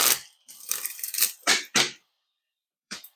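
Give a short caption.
Tarot cards being shuffled and handled by hand: a few short bursts of card noise.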